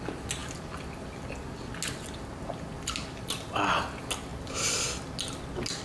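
A person chewing a mouthful of butter chicken made with bone-in tandoori chicken, with wet smacking and clicking mouth sounds at irregular intervals. There is a short vocal sound about three and a half seconds in.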